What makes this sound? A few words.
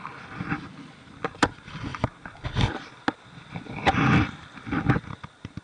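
wading footsteps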